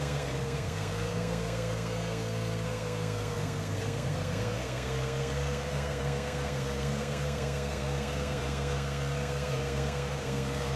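Side-by-side UTV engine running hard at a nearly steady pitch while its tires spin in deep mud, throwing mud.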